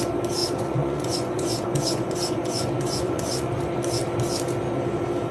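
Vegetable peeler scraping strips of skin off a cucumber in quick, regular strokes, about two or three a second, that stop near the end, followed by a single sharp click.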